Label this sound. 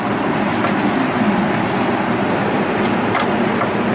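background noise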